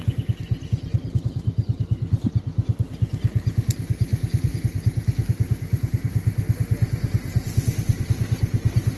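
A small engine chugging steadily with a fast, even low beat.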